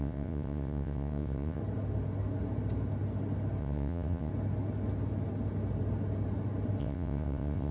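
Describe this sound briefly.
A kitchen appliance fan running with a steady whir and a low hum.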